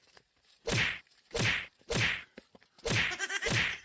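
A beating of slaps and punches: six loud whacks in quick succession, each with a deep thump under it.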